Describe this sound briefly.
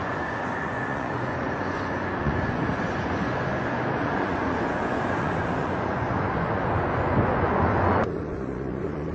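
Engines of a three-engined wide-body jet airliner running loudly as it touches down and rolls out on the runway; the noise grows a little louder.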